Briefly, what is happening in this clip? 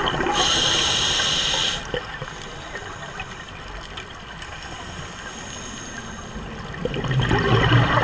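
Scuba diver breathing through a regulator underwater.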